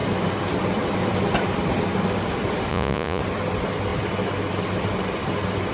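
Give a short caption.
Steady rushing noise with a low hum from a gas wok burner and kitchen fan running.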